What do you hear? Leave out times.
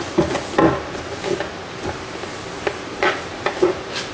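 Paper towel in a gloved hand rubbing along the edge of a freshly resin-coated wooden panel, a quick run of short wiping strokes with light taps.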